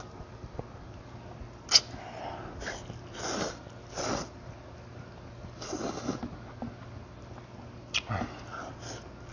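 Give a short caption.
A person slurping medium-thick wheat noodles from a bowl in about ten short, noisy slurps, with chewing between them.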